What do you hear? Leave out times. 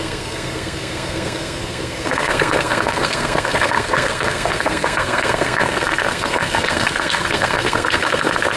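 A stainless steel pan of kimchi and napa cabbage broth boiling hard on a gas stove.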